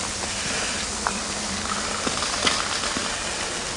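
Steady hiss of water spray from fire hoses, with a few faint ticks.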